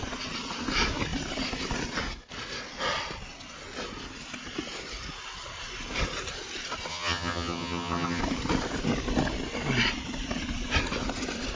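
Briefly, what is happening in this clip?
Mountain bike rolling fast down a rocky, leaf-covered dirt trail: tyres crunching over loose stones, the bike rattling over bumps, with a steady low rumble throughout.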